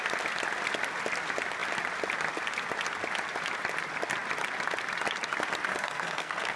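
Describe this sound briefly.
Large stadium crowd applauding in a long, sustained ovation: dense, steady clapping, with individual claps close at hand standing out against the mass.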